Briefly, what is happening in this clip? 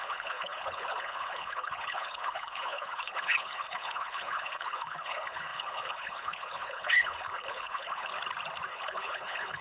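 Orange-headed thrush (anis merah) singing in full voice.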